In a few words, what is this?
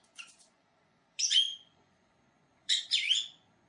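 parrot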